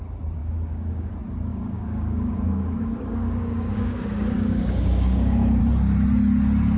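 A car's engine running and growing steadily louder as the vehicle comes closer. It is loudest near the end.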